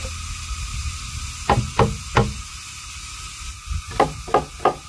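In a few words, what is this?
hammer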